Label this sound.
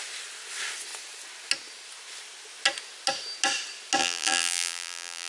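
wood chopping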